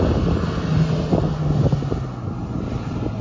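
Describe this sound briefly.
A 4WD vehicle's engine pulling and revving, its note rising and falling, with knocks and rattles from the vehicle over the rough track.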